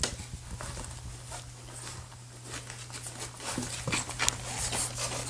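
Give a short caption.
Newborn puppies shuffling and nursing against their mother dog: scattered small clicks and brief scratchy rustles of fur and cloth bedding, over a steady low hum.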